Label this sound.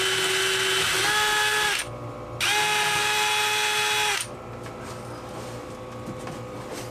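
power drill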